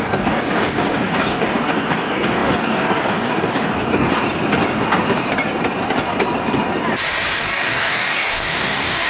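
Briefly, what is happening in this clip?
NSW 36 class 4-6-0 steam locomotive.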